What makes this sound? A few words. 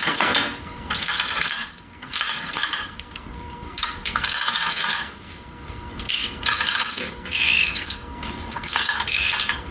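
engine hoist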